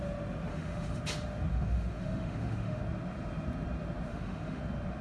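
A tram running between stops, heard from inside the passenger car: a steady low rumble with a faint tone rising slightly in pitch that fades out about halfway through. There is a sharp click about a second in, then a low thud.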